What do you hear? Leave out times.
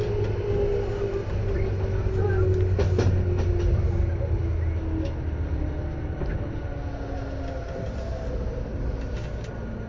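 Running sound inside a Tobu 10030-series electric train slowing down.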